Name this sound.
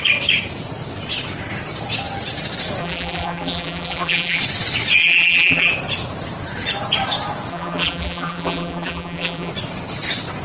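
bird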